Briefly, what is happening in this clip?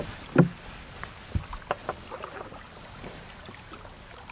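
Fishing rod and spinning reel being handled in a small boat.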